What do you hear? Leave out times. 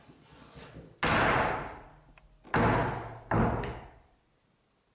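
Wooden door banging shut several times inside a wooden hut, each bang ringing on in the room.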